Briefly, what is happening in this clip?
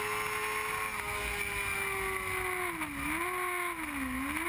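2001 Honda CBR600 F4i's inline-four engine at high revs, with wind rushing past.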